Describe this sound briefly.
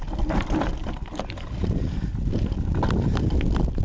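A hardtail mountain bike ridden down rough, rocky singletrack, heard through a camera duct-taped to its handlebars: constant irregular rattling and knocking from the bike and camera as the tyres run over stones, over a steady low rumble.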